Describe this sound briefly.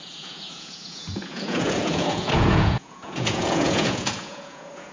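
Steel tool-box drawers sliding open and shut on their runners, one after another, each stroke a rolling rumble that often ends in a sharp metal clunk as the drawer stops.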